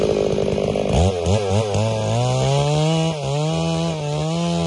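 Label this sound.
chainsaw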